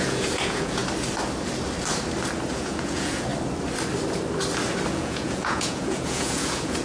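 Thick paper being folded and creased by hand, with scattered soft crinkles and taps as the folds are pressed flat, over a faint steady hum.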